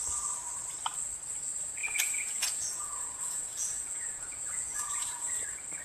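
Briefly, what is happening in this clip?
Steady high-pitched insect drone.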